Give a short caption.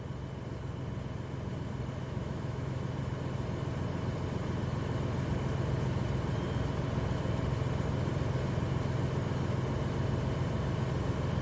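An engine running steadily.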